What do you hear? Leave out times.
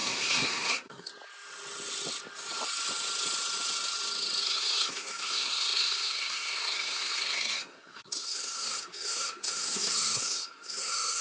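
Turning tool cutting into wood spinning on a lathe: a steady scraping hiss broken by frequent short gaps.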